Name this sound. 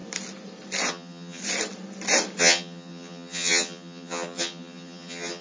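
utensil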